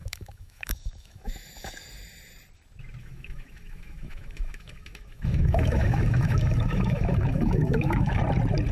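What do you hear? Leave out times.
Scuba diver breathing through a regulator underwater.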